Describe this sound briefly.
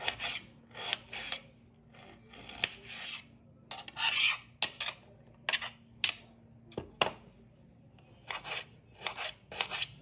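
Small kitchen knife slicing through a red onion on a ceramic plate.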